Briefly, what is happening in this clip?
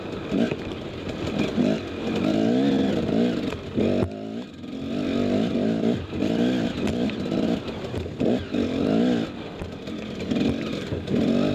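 KTM 250 XC-W two-stroke enduro motorcycle engine, ridden hard on a tight trail, its revs rising and falling constantly as the throttle is worked.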